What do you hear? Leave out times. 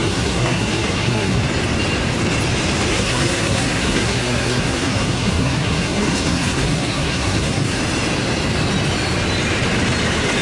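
Double-stack intermodal freight cars rolling steadily past, steel wheels running on the rails in a continuous loud roar, with faint high-pitched tones coming and going.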